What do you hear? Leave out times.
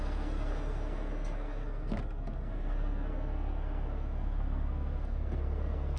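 Heavy diesel engines running steadily.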